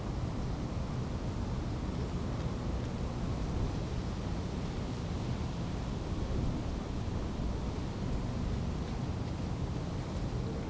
Berlin: Vermessungspunkt Maybachufer / Bürknerstraße - Klangvermessung Kreuzkölln ::: 08.09.2010 ::: 02:04